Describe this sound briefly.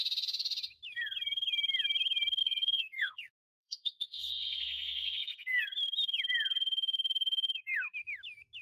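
Common iora calling busily.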